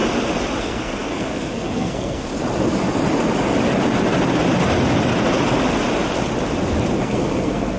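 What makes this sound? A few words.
wind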